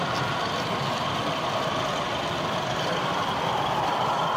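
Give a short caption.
Model trains running on a layout.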